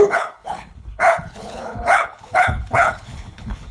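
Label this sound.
dog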